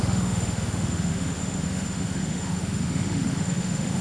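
A steady low rumble like a motor running, with a thin, high steady whine above it.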